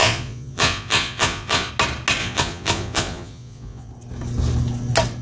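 Hammer blows on a punch, driving a hole into a steel shift-detent cap in the aluminium case of a ZF S5D 320Z five-speed gearbox: about ten sharp strikes, roughly three a second, then a pause and one last blow near the end.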